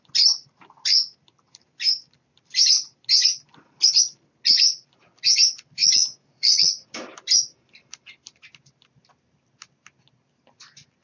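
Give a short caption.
Small caged pet parrots chirping.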